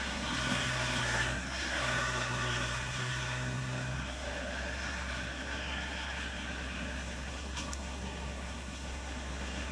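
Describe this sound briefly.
Kubota BX23S compact tractor's three-cylinder diesel engine running steadily under work, with a higher whine over it that rises and falls in pitch as the tractor moves about.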